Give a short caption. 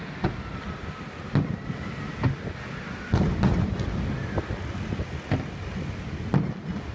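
Aerial firework shells bursting in a fireworks display: sharp bangs at irregular intervals, some in quick clusters, over a continuous low rumble.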